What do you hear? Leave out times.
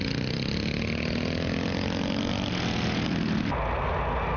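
Racing lawnmower engines running hard, their pitch rising and falling as they accelerate and back off through the turns. The sound changes abruptly several times.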